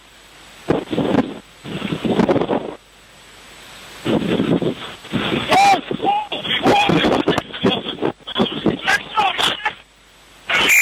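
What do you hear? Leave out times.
Indistinct voices and wind noise picked up by a rugby referee's body microphone.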